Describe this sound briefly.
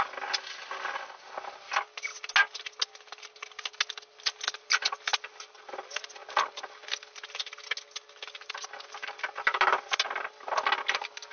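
Hand wet sanding of painted truck sheet metal with 800-grit paper.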